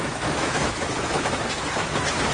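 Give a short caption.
Steady rain falling.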